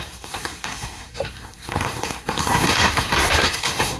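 Paper crinkling and rustling as a creased paper folder holding a photocard is handled and opened by hand, loudest about one and a half seconds in and again around three seconds in.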